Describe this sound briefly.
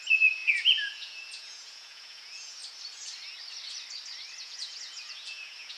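Dry-forest ambience.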